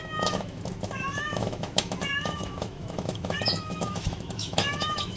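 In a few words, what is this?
cat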